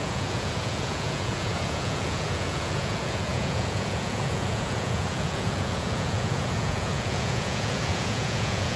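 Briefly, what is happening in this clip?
River rapids: white water rushing steadily over rocks and pouring over a low weir.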